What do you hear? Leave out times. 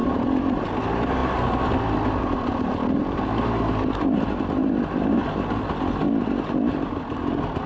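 Dirt bike engine revving up and down as it is ridden along a rough forest trail, with clattering from the bike over the bumps.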